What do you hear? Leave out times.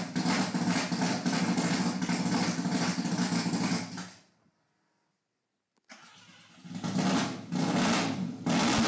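Mazda 12A peripheral-port rotary engine in a Datsun 1600 starting up and running very loud, its first start since the engine conversion.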